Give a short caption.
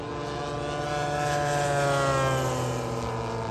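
Piston engines of a twin-engine vintage warbird droning in flight overhead.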